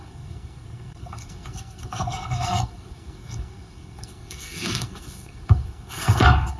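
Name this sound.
bread cutter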